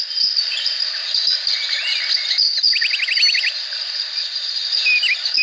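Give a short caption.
Tropical rainforest chorus.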